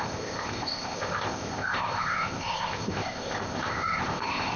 Place Victor Hugo, Saint-Denis, France - Roundabout Outside La Basilique de St Denis
This recording is one of a series of recording, mapping the changing soundscape around St Denis (Recorded with the on-board microphones of a Tascam DR-40).